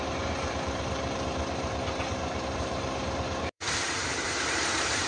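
Diesel engine of a Hino 500 concrete mixer truck idling steadily. After a short break about three and a half seconds in, it is replaced by a noisier engine sound mixed with the rush of concrete sliding down the truck's discharge chute.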